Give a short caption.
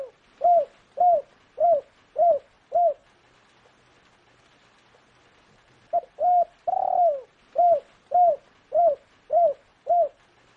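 Spotted dove (terkukur) cooing.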